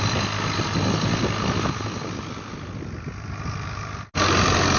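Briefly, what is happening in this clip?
Swaraj 735 tractor's three-cylinder diesel engine running steadily under load while it drags a cultivator through a flooded rice paddy for puddling.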